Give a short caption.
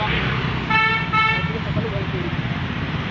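Street traffic with a vehicle engine running steadily.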